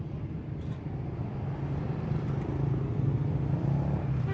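A motor vehicle engine running with a steady low hum, growing louder over the first few seconds as it comes closer.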